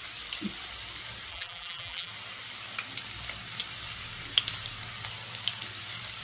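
Gram-flour-coated okra slices deep-frying in hot oil in a kadai: a steady sizzle with scattered small crackles and pops, over a low steady hum.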